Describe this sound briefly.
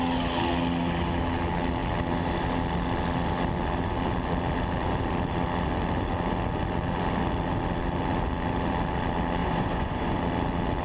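Single-engine light aircraft's piston engine and propeller running at full takeoff power, a loud steady drone with rushing air noise, heard through a camera mounted under the wing.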